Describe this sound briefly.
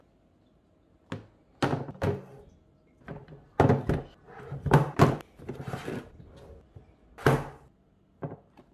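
Silicook plastic food-storage containers and lids being handled on a tabletop: irregular knocks, taps and thunks as boxes are set down and lids pressed on, with rubbing of plastic on plastic.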